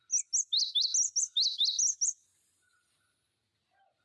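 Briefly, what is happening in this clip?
Cinereous tit (gelatik batu) singing in six bursts of rapid, repeated high down-slurred notes.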